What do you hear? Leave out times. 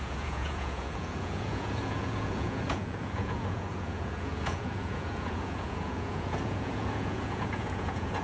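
Heavy diesel earth-moving machinery running steadily under load, a deep low rumble with a few sharp metallic clanks, such as a bulldozer's tracks and blade or stone striking a truck bed.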